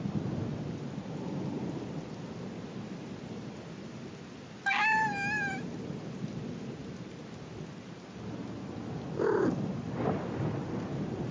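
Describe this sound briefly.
Rain with a low rumble of thunder.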